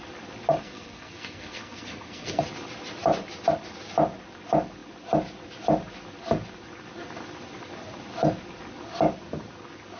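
Kitchen knife slicing a carrot into thin strips on a wooden cutting board: a series of sharp knocks of the blade against the board, coming about two a second through the middle, then a short pause before a few more near the end.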